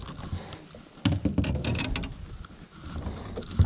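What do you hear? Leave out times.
Irregular rustling and knocking of someone moving about and handling gear on grassy ground.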